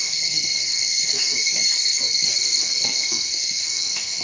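A steady, high-pitched chorus of insects trilling, with faint voices of people in the background.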